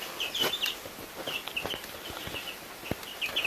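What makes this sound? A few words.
chick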